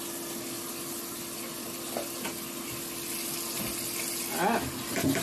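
Flour being sifted through a fine mesh sieve into a stainless steel bowl: a soft, steady hiss with a low hum underneath and a couple of faint taps.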